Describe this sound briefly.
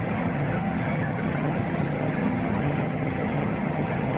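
An engine running steadily, a constant low drone with no change in speed.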